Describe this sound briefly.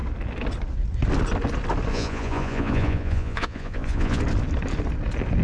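Mountain bike descending a rough downhill trail: tyres running over dirt and rock, with frequent knocks and clatters from the bike over bumps throughout, over a steady rushing noise.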